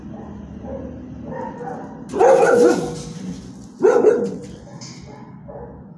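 A dog barking: two loud barks, the first about two seconds in and the second a second and a half later, with fainter barking before and after.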